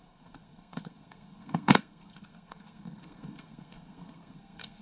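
A few short sharp clicks and faint taps from hands working on the open underside of an Alienware M15 laptop at its new battery and screws, the loudest a pair of clicks about two seconds in.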